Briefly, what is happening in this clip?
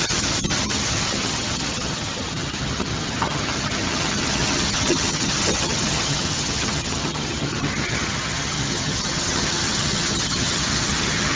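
Floating pumice stones hissing and grinding against a sailboat's hull as it moves through a pumice raft.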